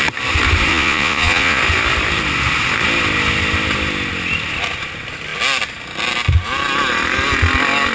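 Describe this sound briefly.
Dirt bike engine revving up and falling back again and again as the rider accelerates and shifts through the gears on a motocross track, heard close up from an onboard camera, with wind noise and occasional low thumps.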